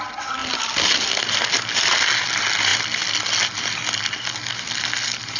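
Paper burger wrapper crinkling and fries being rummaged in a plastic tub close to the microphone: a dense crackling rustle from about half a second in, after a brief murmur of voice at the start.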